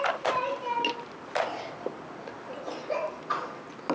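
Two sharp clacks about a second apart, the first about half a second in: plastic chess pieces set down on the board and the chess clock's button being hit during fast blitz play.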